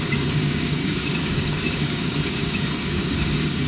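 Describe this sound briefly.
Steady low rumble with a faint hiss from a running home reflux still, with no changes or separate events.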